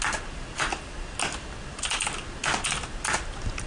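Computer keyboard typing: irregular single keystrokes, a few a second, with short pauses between them.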